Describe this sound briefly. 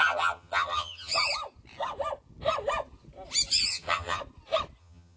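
Pet parrots squawking in an aviary.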